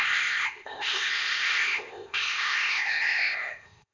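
A dog giving three loud, screechy screaming cries, each about a second long, cut off abruptly near the end.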